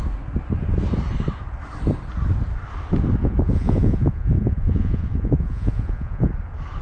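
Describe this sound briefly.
Gusty wind buffeting the microphone: a low rumble that rises and falls throughout.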